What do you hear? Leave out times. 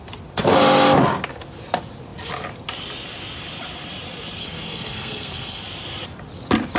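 Wet wheel-washing sounds: a brush scrubbing and a hand pump sprayer rinsing foam off an alloy wheel. They come in bouts of rapid rubbing strokes.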